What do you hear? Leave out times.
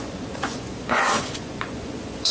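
Green papaya being shredded with a handheld julienne shredder: short rasping scrapes of the blade across the firm flesh, a few scattered ones and a click early on.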